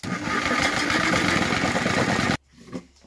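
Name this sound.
paint shaker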